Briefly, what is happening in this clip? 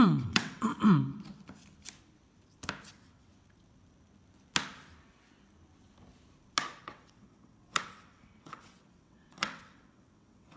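Small knife cutting tomatoes on a wooden cutting board.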